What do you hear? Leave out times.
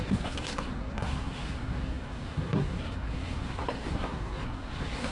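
Large cardboard box being opened and unpacked: cardboard and plastic packaging rustling, crinkling and tearing, with several sharp knocks.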